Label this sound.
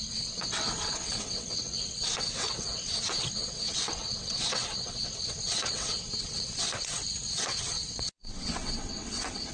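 knife chopping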